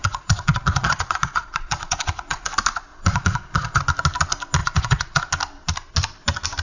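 Rapid keystrokes on a computer keyboard, many a second, with a few brief pauses. The typing sound accompanies on-screen text appearing letter by letter.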